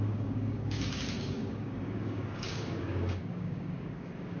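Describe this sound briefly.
Bicycle chain rattling and metal clicking against the rear derailleur and cassette as the rear wheel is worked out of the frame.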